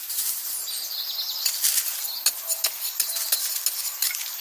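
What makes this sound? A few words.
pouring water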